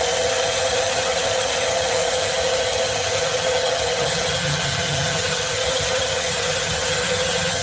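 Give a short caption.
Router motor on a homemade CNC router running at a steady high whine as its bit cuts into plywood. Beneath it, a lower hum from the machine's axis drive starts and stops several times as the cutter moves.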